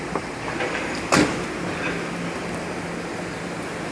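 A car door of a Dodge SRT-4 slammed shut once, a single sharp thump about a second in, over a low steady hum.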